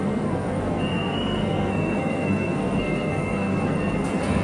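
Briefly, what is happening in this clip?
Madrid Metro train running, a steady dense noise that slowly grows quieter.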